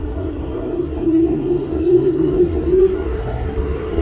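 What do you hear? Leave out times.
A Keikyu 1000 series train's Toyo IGBT-VVVF inverter and traction motors whine in one tone that rises slowly in pitch as the train gathers speed. Under it is the low rumble of the wheels on the rails, heard inside the passenger car.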